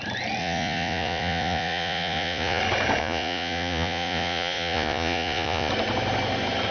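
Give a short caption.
Electric hand mixer running, its beaters whipping a butter, sugar and egg batter in a glass bowl.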